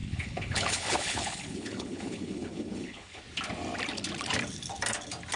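Water splashing and sloshing at the side of a boat as a fish is netted, with wind rumbling on the microphone; a few sharper splashes come near the end.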